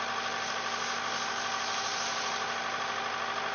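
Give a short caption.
Kubota ER470 combine harvester running at a steady speed, its diesel engine and threshing machinery making a constant hum with a steady whine.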